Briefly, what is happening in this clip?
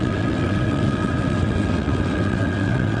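Helicopter turbine engine and rotor heard from inside the cabin while landing.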